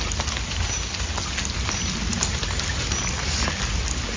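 Light rain pattering: many scattered faint drop ticks over a steady hiss, with a low steady rumble underneath.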